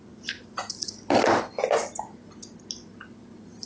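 Baseball cards in plastic sleeves being handled and set down: a few short rustles and taps, the loudest about one and a half seconds in.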